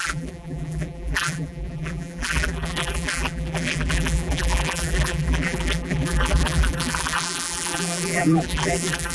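8 mm agate stone beads clicking against one another and a glass bowl as they are poured into a plastic zip-top bag: a few single clicks, then a rapid pattering rattle from about two and a half seconds in, and crinkling of the plastic bag near the end.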